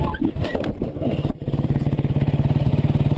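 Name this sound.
dirt bike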